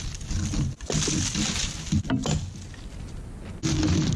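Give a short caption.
Axe strikes into a small tree: about half a dozen sharp chops at uneven intervals, with the wood cracking as the sapling gives way.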